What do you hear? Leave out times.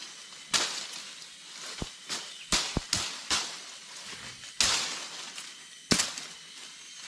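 Dry twigs and small branches of a fallen tree snapping and cracking by hand, with dead leaves rustling, in an irregular string of sharp snaps and short bursts of rustle.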